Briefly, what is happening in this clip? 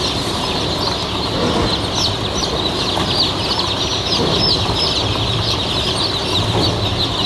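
A trayful of newly hatched chicks peeping continuously, many short high cheeps overlapping.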